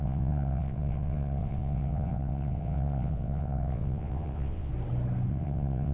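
A sportfishing boat's engine running with a steady low drone heard on deck.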